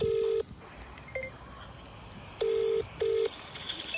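British-style telephone ringback tone through a phone's loudspeaker, the double 'brr-brr' ring heard twice while an outgoing call rings out before it is answered.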